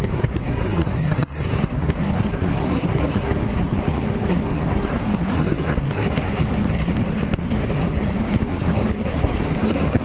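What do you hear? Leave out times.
Bass boat's outboard motor running low and steady.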